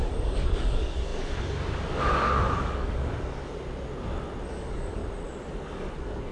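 Wind rushing over the camera microphone with road noise from a bicycle riding downhill on a wet road, gradually easing off. A brief higher-pitched hiss comes about two seconds in.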